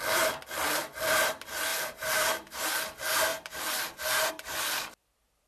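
Freshly sharpened old hand saw cutting into a wooden board, with brisk back-and-forth strokes about two a second. The sawing stops suddenly about four and a half seconds in.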